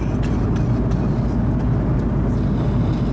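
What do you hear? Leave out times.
Steady loud jet-airliner cabin noise inside an Airbus A330-200, the drone of engines and airflow.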